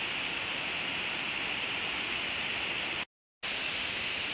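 Steady rush of a waterfall and creek water, broken by a brief moment of total silence about three seconds in.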